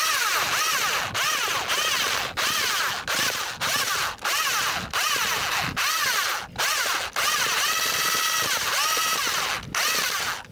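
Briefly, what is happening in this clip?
Power drill stirring groundbait, its motor whine rising and falling over and over, broken by several abrupt cuts.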